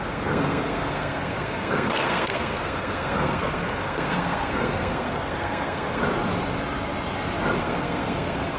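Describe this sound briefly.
Plastic-bodied two-wheel self-balancing scooter (hoverboard) knocking against concrete.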